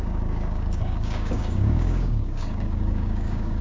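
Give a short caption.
A motor running steadily: a low rumble with a faint steady hum over it and a few light clicks.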